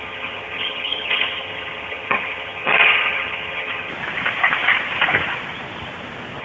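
Sharp knocks and snaps of dry wood and bamboo in forest undergrowth: one knock about two seconds in, a louder one half a second later, then a short run of lighter crackles and clicks.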